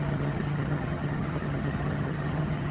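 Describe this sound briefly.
Steady low rumble of ship engines as a harbour tugboat alongside pushes a large car ferry round during its departure, heard from the ferry's open deck.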